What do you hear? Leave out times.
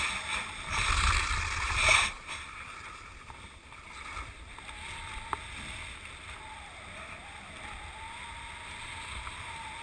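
Wind buffeting the microphone of a body-worn camera on a moving kite-skier, a steady rumbling hiss.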